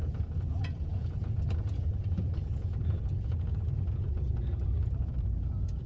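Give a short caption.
Steady low engine and road rumble of a moving vehicle, heard from inside the cabin.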